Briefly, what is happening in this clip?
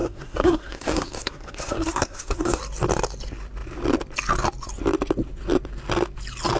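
Thin sheets of ice being bitten and chewed close to the microphone: a fast, unbroken run of sharp, brittle crunches and cracks as the ice shatters between the teeth.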